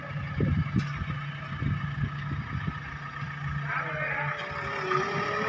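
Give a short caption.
JCB backhoe loader's BS4 diesel engine running with a steady low hum while it levels soil with the front bucket.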